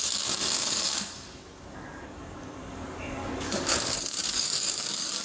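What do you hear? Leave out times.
Wire-feed (MIG) welder tack-welding a steel-tube motorcycle chassis.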